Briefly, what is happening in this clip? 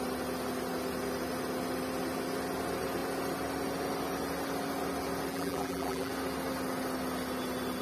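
Skoda Fabia 1.2 engine running steadily, with a constant whining hum from the accessory drive: the noise of the V-belt and its worn tensioner pulley bearing.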